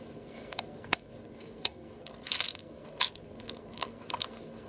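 Irregular crackling and clicking handling noises close to the microphone, about a dozen sharp snaps spread over a few seconds, the loudest about one and three seconds in.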